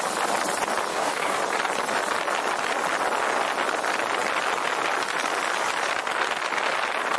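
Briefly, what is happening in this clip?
Steady rush of wind and road noise from a motorcycle riding along at a constant speed, the motor mixed into an even, unbroken roar.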